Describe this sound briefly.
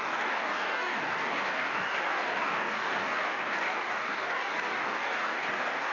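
A large audience applauding steadily, a dense crowd of hand claps.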